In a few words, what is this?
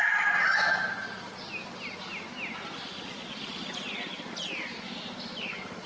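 rooster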